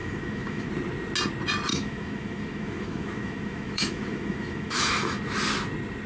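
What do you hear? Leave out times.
Short, sharp metallic clinks and knocks from a metal square cake tin being handled and shifted on a countertop, about eight in all, with a few soft brushing sounds between them.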